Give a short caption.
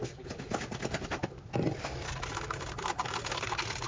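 Close handling noises as a paper coffee cup is held and fiddled with.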